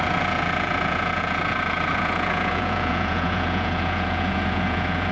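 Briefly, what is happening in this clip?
Hydraulic stressing power pack running steadily: its electric motor and pump give a constant low hum with a steady whine above it.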